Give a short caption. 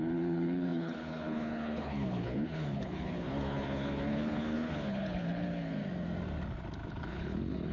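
Motocross bike engine under hard riding on a dirt track, revving up and backing off again and again with the throttle.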